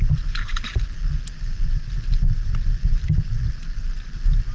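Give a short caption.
Seawater sloshing and lapping around people wading chest-deep while they handle a net cage.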